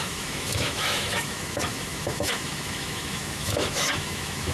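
Kitchen knife slicing squid on a cutting board: irregular light knocks as the blade meets the board, several in all, the loudest near the end.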